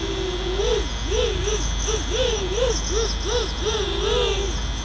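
Brushless motors of a 6S FPV mini quad (Cobra 2208-1200Kv, HQ6045 props) whining: a steady pitch for about the first second, then rising and falling in quick swoops about twice a second as the throttle is worked.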